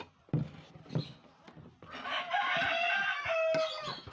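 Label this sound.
rooster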